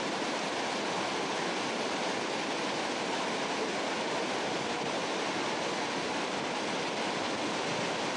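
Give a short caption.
Whitewater rapids of the Teno River rushing in a steady, unbroken wash of water.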